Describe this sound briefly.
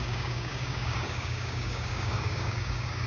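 Steady wind rumble on a phone's microphone, an even outdoor noise without distinct events.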